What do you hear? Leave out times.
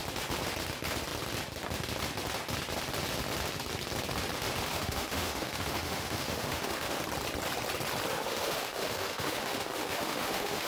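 Long runs of firecrackers laid out on the ground, bursting in a rapid, unbroken crackle of sharp bangs like machine-gun fire.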